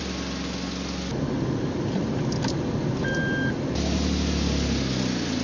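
Toyota Aygo's small car engine running as the car moves slowly. The sound turns rougher from about one to four seconds in, then settles back to a steady run. A few light clicks and a short high-pitched beep come about three seconds in.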